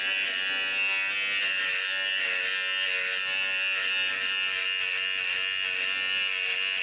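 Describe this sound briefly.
Electric beard trimmer buzzing steadily as it is run over the beard along the jaw.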